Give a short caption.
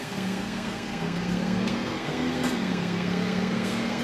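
Car assembly plant machinery running: a steady hum with a few held tones.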